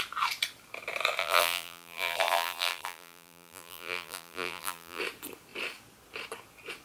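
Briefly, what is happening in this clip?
A person biting into and chewing a raw yellow bell pepper: crisp, wet crunching throughout, with a few spells of louder crunching at the bites.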